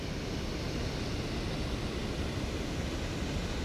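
Mountain stream rushing over rocks in white rapids, a steady noise.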